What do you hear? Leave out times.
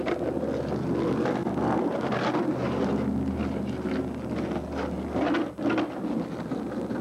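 Skateboard wheels rolling and carving over the concrete of an empty swimming pool: a continuous rumble that swells and fades as the skater moves, broken by sharp clacks of the board and trucks.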